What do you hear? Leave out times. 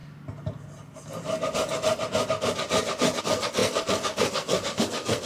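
A tomato rubbed against a stainless steel hand grater over a steel bowl.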